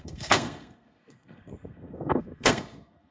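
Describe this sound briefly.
Rifle shots.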